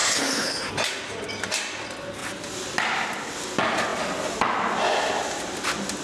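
Wood fire catching in a fireplace firebox: several sharp cracks and pops at uneven intervals over a rushing hiss of the burning kindling.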